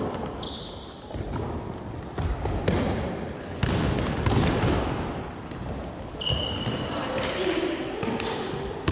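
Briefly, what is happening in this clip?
Basketball play on a wooden gym floor: a basketball bouncing as it is dribbled, thuds of running feet, and several short, high sneaker squeaks, with players' voices in a large, echoing hall.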